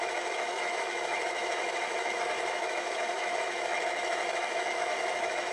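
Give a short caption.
Sampled diesel locomotive idle from an HO scale E9 model's LokSound 5 sound decoder, played through the model's tiny speaker: a steady, thin engine idle with no deep bass.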